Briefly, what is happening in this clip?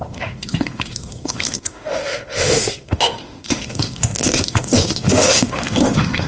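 Close-miked eating of malatang: a steady stream of wet, sticky chewing clicks and mouth sounds, with longer wet slurps now and then.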